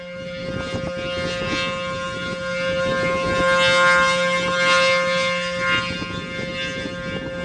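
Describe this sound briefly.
ACA P-15 rotating outdoor warning siren sounding its steady alert tone at one constant pitch. As the rotating horn sweeps past.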